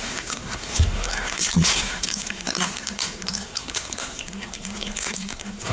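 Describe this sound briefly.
A small dog crunching and chewing raw cabbage leaf, a run of crisp irregular bites.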